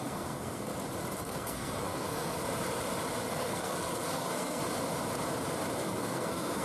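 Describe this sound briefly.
A wooden fishing boat's engine running steadily as it heads in through rough surf, mixed with the rush of breaking waves and wind.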